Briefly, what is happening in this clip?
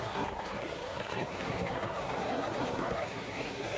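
Water rushing and splashing around a rider sliding down a waterslide, with wind buffeting the microphone. The noise is loud and steady throughout.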